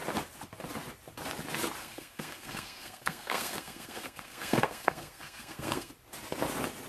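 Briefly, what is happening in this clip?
Cotton fabric cover stiffened with iron-on interfacing rustling and crinkling in irregular strokes as it is handled and turned right side out.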